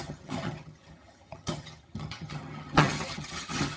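A refrigerator door being opened while items inside are handled, making a series of irregular knocks, clunks and rustles. The loudest comes about three seconds in.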